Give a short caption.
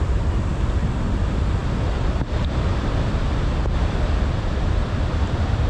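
Steady, unbroken rushing of a wide waterfall in monsoon flood, swollen with heavy rainwater, with a deep low rumble beneath the spray.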